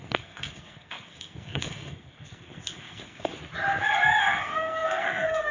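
A rooster crowing once, a drawn-out call of about two seconds that starts about three and a half seconds in and drops in pitch at the end. A few faint clicks and knocks come before it.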